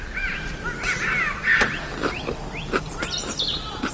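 Birds calling outdoors: many short, repeated chirps and rising-and-falling calls from more than one bird, with a few light clicks in between.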